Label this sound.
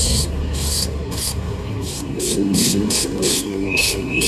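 spray paint can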